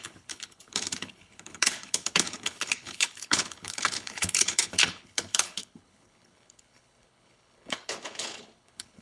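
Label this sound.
laptop bezel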